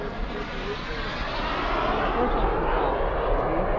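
A model jet's turbine engine running steadily, a rushing noise that grows a little louder over the first couple of seconds, with people talking faintly underneath.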